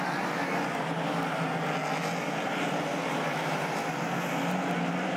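Several winged speedway race cars' engines running together on a dirt oval, a loud, steady, buzzing drone with no clear break or crash impact.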